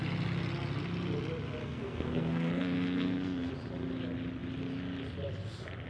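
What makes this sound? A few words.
car engine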